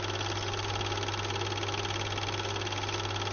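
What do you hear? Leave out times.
A steady motor hum and whirr with a strong low hum and a few fixed higher tones, unchanging throughout. It does not come from the trains on screen, since the film is silent.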